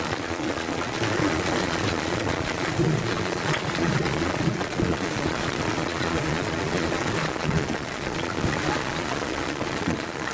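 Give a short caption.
Steady rain falling on a forest hut and on the wet, puddled ground around it.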